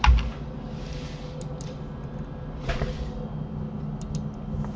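Computer keyboard and mouse clicks: one sharper click about a quarter second in, then a few scattered light clicks and a brief soft rush, over a faint steady hum.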